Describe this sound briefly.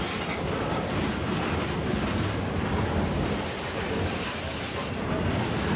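Freight train's boxcars rolling past at close range: steel wheels clacking over the rail joints, with the steady rumble and rattle of the cars.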